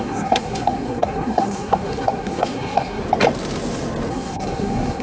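Car turn-signal indicator ticking, about three ticks a second, then stopping about three and a half seconds in; steady car-cabin road noise underneath.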